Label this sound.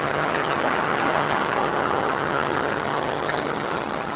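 stream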